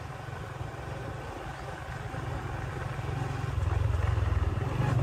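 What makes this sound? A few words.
motorbike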